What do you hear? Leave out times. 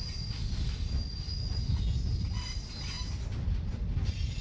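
Cement freight wagons rolling slowly as a diesel shunting locomotive pushes them, with a low rumble and a high, thin wheel squeal that comes and goes.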